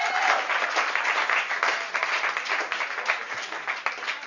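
Small audience applauding, the clapping thinning and dying away toward the end.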